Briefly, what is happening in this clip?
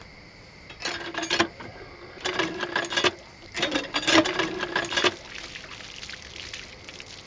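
A hand tube well being worked.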